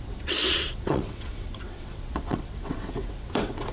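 Hand work at a car's plastic front grille while marking it with a marker: a short rustling rush about half a second in, then a few separate sharp clicks and light taps of plastic, the loudest just after a second and another near the end.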